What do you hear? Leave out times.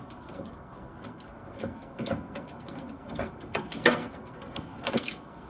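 Gloved hands working parts loose inside a microwave oven's sheet-metal chassis: irregular small metallic clicks and rattles.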